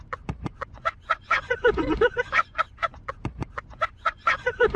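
A voice chopped into a rapid stutter loop, about five short repeated bursts a second, the kind of cut-up edit used in YouTube Poops. Near the end it turns into a steady, buzzy tone.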